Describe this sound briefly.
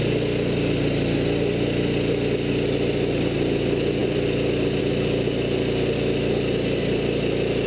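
Wood-Mizer LT15 band sawmill's engine running hard while its band blade cuts a board from a western red cedar log.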